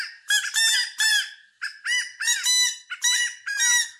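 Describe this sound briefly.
Homemade quail call of scrap wood and a rubber band, blown to imitate a California or Gambel's quail: four quick phrases of two or three short, arching notes.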